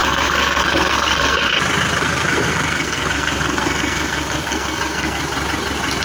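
Force Traveller van's diesel engine running at idle with a light clatter while the van is backed out and turned. The sound drops in level about one and a half seconds in and carries on more quietly.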